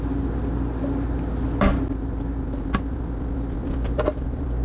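Three light knocks of a spatula against a nonstick skillet, about two, three and four seconds in, as sauced meatballs and bok choy are pushed out onto plates, over a steady low hum.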